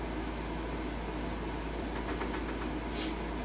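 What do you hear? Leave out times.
Steady background hum and hiss.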